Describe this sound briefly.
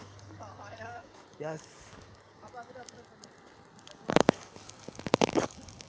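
Footsteps crunching on loose gravel and stones on a steep slope.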